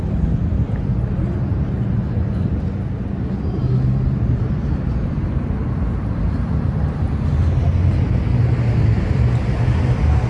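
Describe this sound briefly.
Road traffic on a busy multi-lane city avenue.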